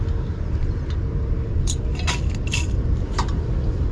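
A hand scooping soaked, swollen rice out of water in a steel saucepan: soft wet squishing, with a few light clinks against the metal pan and bowl about halfway through, over a steady low rumble.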